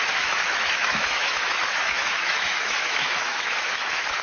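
Audience applauding: steady clapping from a large seated crowd, easing slightly near the end.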